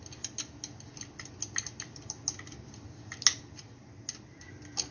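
Quick, irregular small metal clicks as a driver turns and seats the middle action screw on a Ruger M77 rifle, over a steady low hum.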